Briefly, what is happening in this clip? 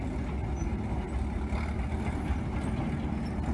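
A steam traction engine running briefly. After a sudden break, the engine of a Caterpillar HT4 Traxcavator crawler loader runs steadily with a deep low rumble as the machine drives past.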